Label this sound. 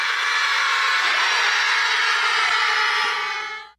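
children crowd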